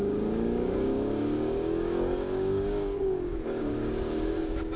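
C7 Corvette Grand Sport's 6.2-litre LT1 V8 through an AWE Touring cat-back exhaust with X-pipe, heard from inside the cabin, pulling hard under acceleration. The pitch climbs steadily, falls back a little about two and a half seconds in, then holds steady.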